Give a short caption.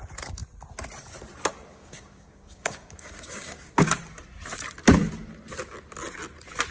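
Coiled plastic garden hose being handled and its cable tie cut: a run of irregular plastic clicks, crackles and knocks.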